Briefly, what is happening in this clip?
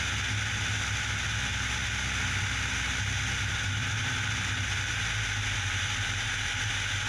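Piper Warrior's Lycoming O-320 four-cylinder engine and propeller, heard from inside the cockpit as a steady loud drone under a strong rushing hiss.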